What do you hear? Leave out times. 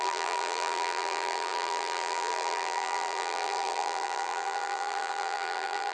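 Fire hoses spraying at full pressure, heard as a loud, steady hiss. Under the hiss, fire engine pumps run with a constant whine of several held tones.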